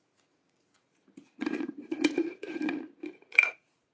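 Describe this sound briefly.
Lid of a glass jar with a silicone sleeve being twisted off.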